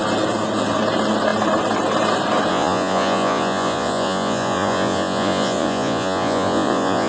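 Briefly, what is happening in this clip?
An engine running loudly and steadily without a break.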